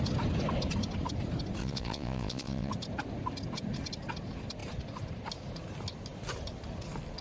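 Footsteps walking on a concrete bank, a light click about twice a second, over a steady low rumble.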